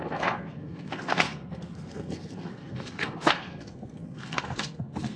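Pencils scribbling and paper rustling on a tabletop: a string of short, irregular scratchy strokes over a steady low room hum.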